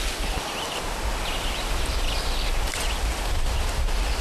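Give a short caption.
Forest ambience.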